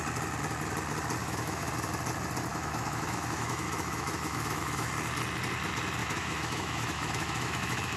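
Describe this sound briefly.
1999 Yamaha SRX 700's three-cylinder two-stroke engine idling steadily through its chrome triple-pipe exhaust.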